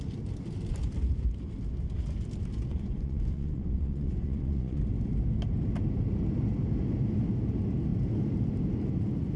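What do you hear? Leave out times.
Cabin noise inside a Boeing 737 airliner landing: a steady low rumble of engines and airflow as it comes down onto the runway and rolls along it.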